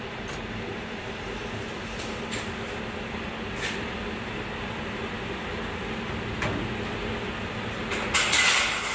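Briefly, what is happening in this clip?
Steady hum of the coating line's conveyor and heating-oven machinery, with a few faint clicks.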